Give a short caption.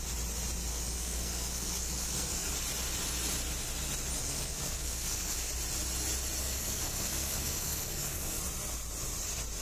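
Bus engine running with a steady low drone under continuous road noise, heard from inside the driver's cabin while the bus is under way.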